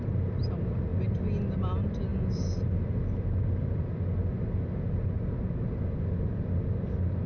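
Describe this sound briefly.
Steady low road and engine noise inside a car's cabin, cruising on a highway at about 120 km/h.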